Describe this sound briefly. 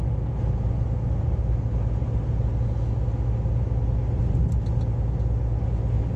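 Steady low drone of engine and tyre-on-road noise inside a vehicle's cab cruising at highway speed.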